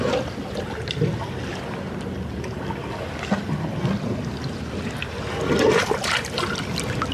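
Shallow water trickling and dripping as a pantyhose bait bag is worked at the surface of a stony pool, with a few light splashes about five and a half seconds in as it is lifted out.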